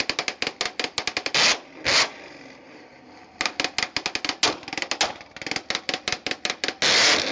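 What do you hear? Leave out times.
Chevrolet Camaro revving against a two-step launch-control limiter.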